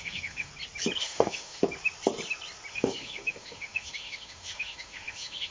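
Small birds chirping over and over in the background, with a hen clucking four or five times between about one and three seconds in.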